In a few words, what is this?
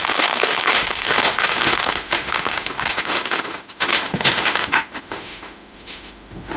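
knife chopping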